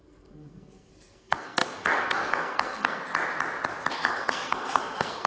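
The last notes of a grand piano dying away, then a small audience breaks into applause about one and a half seconds in, with many separate claps.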